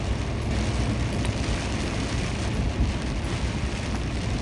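Steady engine and road noise of a large truck on the move, heard inside the cab, with a deep low rumble.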